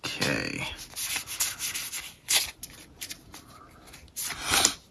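A small stack of trading cards handled and flipped through by hand: soft rustling of card stock sliding over card, with a few louder swishes as cards are pulled across the stack.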